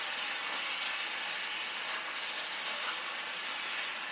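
ESAB Cutmaster 40 handheld plasma cutter cutting metal plate after piercing it: the arc and its jet of compressed air make a steady, loud hiss.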